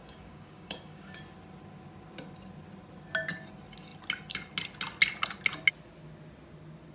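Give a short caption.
Kitchen sounds around a glass mixing bowl: a few sharp taps.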